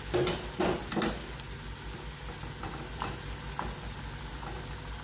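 Steel spoon stirring thick date halwa paste in a non-stick pan, knocking against the pan three times in quick succession about half a second in, the middle knock loudest, then two fainter taps a couple of seconds later.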